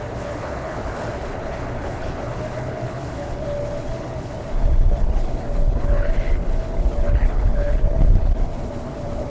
Crescent Heights, Calgary, AB, Canada - Really Deep Grate
There was a really deep grate that hummed a little so I tried jamming the recorder in but it didn't work. So I leaned it against the wall and tried my best to block the wind with a hat. Also, there were people arguing across the street so that was amusing as well
Zoom H4n Recorder
8 December